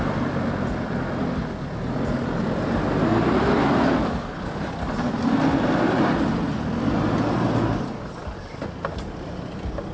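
Isuzu D-Max ute's turbo-diesel engine working through deep sandy ruts, revving up in two swells as the truck climbs and pitches across a washout, then easing off.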